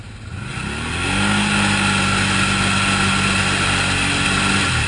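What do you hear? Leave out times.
Quad ATV engines revving in repeated rising and falling swells as they churn through a deep flooded mud hole, over a steady lower engine drone.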